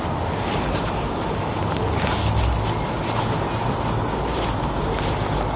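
Steady outdoor background noise with a low rumble, and a few faint rustles from a fabric flag being handled and draped over the shoulders.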